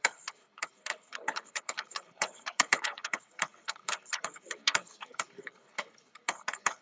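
Quick, irregular clicking of keys or buttons being pressed, several clicks a second, like someone typing.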